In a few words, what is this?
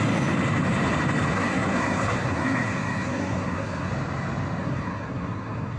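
freight train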